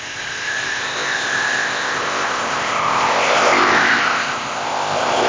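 Road traffic noise: the rushing noise of passing vehicles swells to a loud peak about three and a half seconds in, with a smaller swell near the end.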